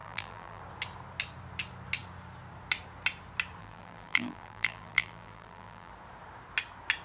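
A fire steel struck against a flint to throw sparks onto tinder: about fifteen sharp, ringing clicks in quick groups of two to four, with short pauses between the groups.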